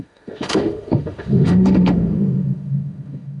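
Car sounds: a few sharp clicks and knocks of a door and its mechanism, then a car's motor humming steadily for about two seconds before fading.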